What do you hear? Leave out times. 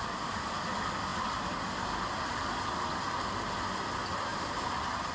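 Steady ambient noise of a market hall, a constant even rush with a traffic-like rumble and no distinct events standing out.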